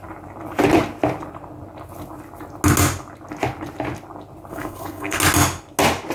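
About four short, separate knocks and clunks from kitchen things being handled: one soft knock, a louder clunk about halfway, and two more close together near the end, with little sound in between.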